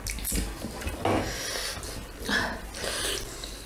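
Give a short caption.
People eating rice and fish curry by hand: chewing and the soft squish of fingers mixing wet rice on metal plates.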